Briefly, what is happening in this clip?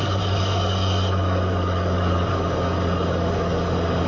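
Audi S3's turbocharged 2.0-litre four-cylinder running at a steady speed, heard up close through an APR carbon fibre open intake with an exposed cone filter: a steady induction hum.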